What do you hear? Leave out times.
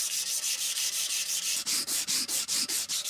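Abrasive paper rubbed by hand back and forth over the stainless-steel exhaust pipes of a BMW E46 330Ci in quick, rasping strokes, sanding off surface corrosion to polish the metal.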